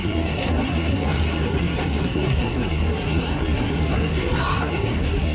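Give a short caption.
Engines running steadily under a crash rescue, with rescuers' voices talking in the background.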